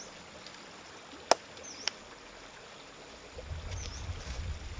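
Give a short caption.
Dry dead branches snapping and cracking as they are broken and pulled off a fallen tree by hand, many sharp cracks mixed with rustling twigs and leaves.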